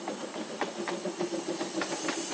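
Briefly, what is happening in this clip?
Eureka & Palisade narrow-gauge 4-4-0 steam locomotive passing slowly at close range: a steady low hum.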